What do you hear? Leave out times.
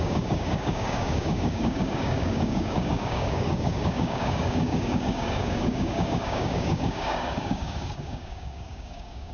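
Passenger coaches of an Intercity Express rolling past a level crossing, with a rhythmic clickety-clack of wheels over rail joints and a thin steady squeal.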